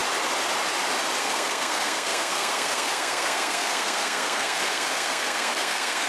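Mountain stream and waterfall rushing over boulders: a steady, even rush of water, loud and unbroken.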